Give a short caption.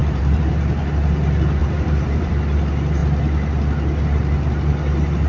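Heavy diesel construction machinery running steadily at constant speed: a deep, even engine hum.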